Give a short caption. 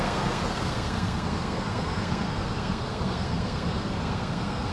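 Automatic car wash heard from inside the car.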